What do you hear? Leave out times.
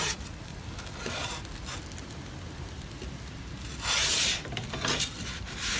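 Long-handled metal turning peel scraping across the pizza oven's stone floor as a pizza is turned and repositioned in an Ooni Koda gas pizza oven, in a series of short scrapes.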